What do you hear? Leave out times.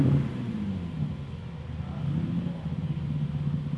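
Rally car engine idling steadily.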